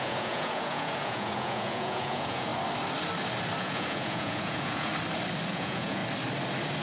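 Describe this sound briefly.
Several IMCA modified dirt-track race cars' V8 engines running together in a pack, a loud, steady wall of engine noise with overlapping notes wavering up and down.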